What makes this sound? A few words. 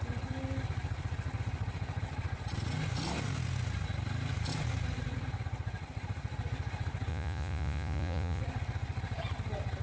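motorcycle engine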